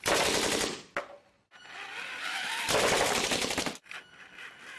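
Paintball gun on a remote-controlled robot firing rapid bursts: a short burst near the start, a longer one in the middle, then softer rapid firing.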